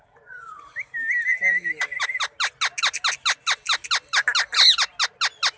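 Indian ringneck parakeet calling: a short falling whistle and a wavering whistled note, then a rapid run of sharp, high, downward-sweeping chirps, about five a second, lasting nearly four seconds.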